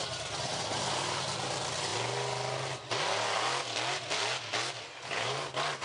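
Monster truck engine under heavy throttle, then blipped in quick revs that rise and fall two to three times a second as the truck climbs onto and drives over a row of cars.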